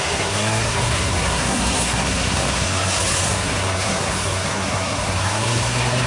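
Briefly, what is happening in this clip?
A 2016 GMC Sierra 1500 Denali's V8 engine idling with a low, steady hum, heard close up at the front grille.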